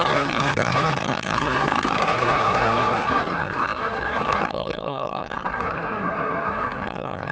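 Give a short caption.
Sport motorcycle engine running at steady road speed under a heavy rush of wind on the onboard camera's microphone.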